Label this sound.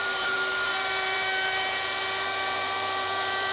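router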